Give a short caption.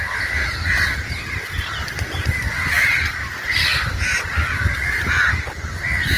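A flock of house crows cawing without pause, many harsh calls overlapping, with a low rumble underneath.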